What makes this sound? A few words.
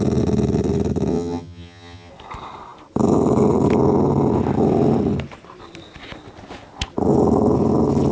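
dog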